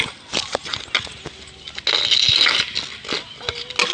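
Street hockey sticks clacking on a ball and the asphalt: a few sharp knocks, a scraping rush about two seconds in, then two more quick knocks near the end.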